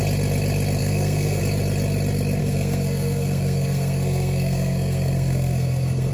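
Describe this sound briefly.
BMW 435xi's turbocharged 3.0-litre straight-six (N55) idling steadily, heard from behind at its quad exhaust tips.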